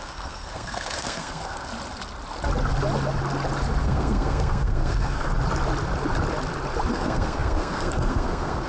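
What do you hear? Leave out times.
Lake water lapping and splashing at the surface.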